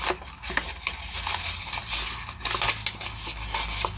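Folded paper airplane crinkling and rustling in the hands as its tail is opened and pushed up for a reverse fold: faint scattered crackles, one sharper about two-thirds through, over a low steady hum.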